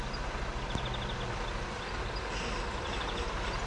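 Diesel engine of a Mercedes-Benz semi-truck running as the truck drives slowly closer, a steady low rumble and hum. Short rapid high trills come about a second in and again near the end.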